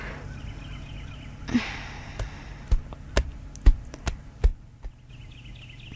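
A breathy exhale like a sigh, then a quick, irregular run of about eight sharp knocks or taps over two and a half seconds.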